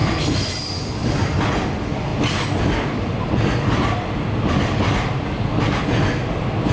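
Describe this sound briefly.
High-speed container freight train running through a station at speed.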